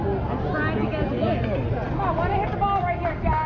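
Several people talking and calling out over one another, with no single clear voice.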